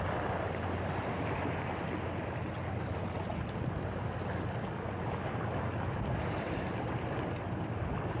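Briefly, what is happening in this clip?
Small sea waves washing against a rocky shore.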